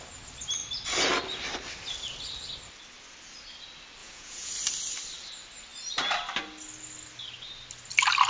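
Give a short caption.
Dry sand and cement scooped with a small spoon and tipped into a miniature mixer drum, a short rustle several times over.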